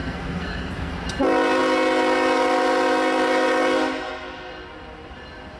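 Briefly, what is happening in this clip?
Horn of a BNSF ES44AC diesel locomotive leading a freight train.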